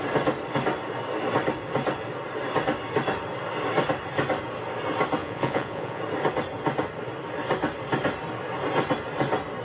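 N-gauge model train's 20-series passenger cars rolling past, their wheels clicking over the rail joints in a quick, uneven clatter. The sound drops away suddenly near the end.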